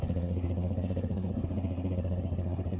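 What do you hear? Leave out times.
Motorcycle engine running as the bike pulls away and rides at low speed, heard from a helmet-mounted camera.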